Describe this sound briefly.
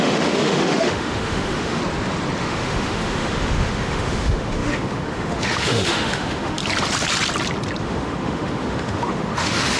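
Shallow stream running over stones, a steady rush of water.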